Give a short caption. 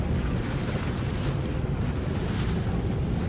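Wind rumbling steadily on the microphone over open water, with the wash of waves.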